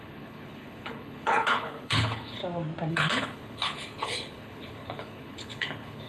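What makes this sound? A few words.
kitchen utensils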